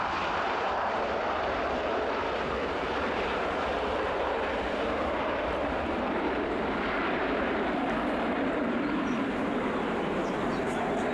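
Twin jet engines of a Boeing 737-800 airliner running loud as it rolls along the runway, a steady rush of jet noise that deepens toward the end as the aircraft moves away.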